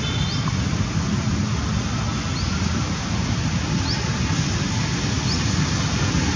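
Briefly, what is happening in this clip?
Outdoor ambience: a steady low rumble of distant road traffic.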